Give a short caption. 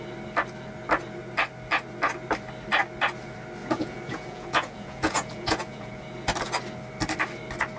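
Knife chopping garlic scapes on an end-grain wooden cutting board.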